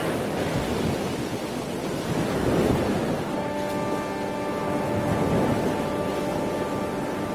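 Sea wash and wind noise, a steady rushing with no clear breaks; about halfway through a low, steady held tone with several overtones joins in and sustains over the wash.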